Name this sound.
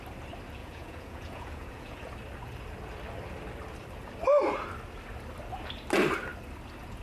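coughing man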